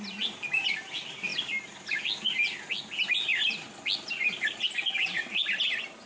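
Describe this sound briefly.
Several caged red-whiskered bulbuls singing at once: many quick, bright chirping phrases that overlap in a dense, unbroken chorus.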